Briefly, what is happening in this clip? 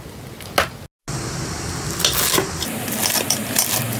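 Slime being handled: hands squishing and pressing soft clay-like slime, and a knife cutting through crunchy bead-filled slime, giving many small crackles and clicks.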